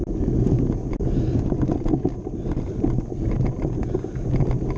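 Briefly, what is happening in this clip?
Mountain bike ridden hard over rough dirt and rock trail: continuous rattling and knocking of the bike over the bumps, with tyre noise on the ground.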